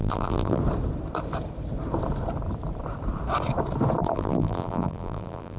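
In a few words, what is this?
wind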